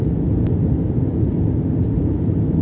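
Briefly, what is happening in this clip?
Steady cabin noise of an Airbus A320-family jet airliner in cruise, heard from inside the cabin: an even, unchanging low rumble of engines and airflow.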